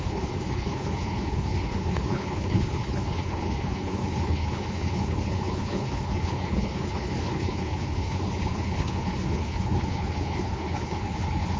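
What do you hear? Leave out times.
Fahr M44 combine harvester's engine idling steadily.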